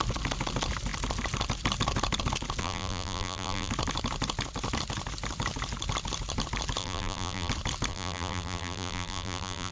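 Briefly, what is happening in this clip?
Small electric motor of a miniature DIY model machine running steadily with a fast rattling buzz.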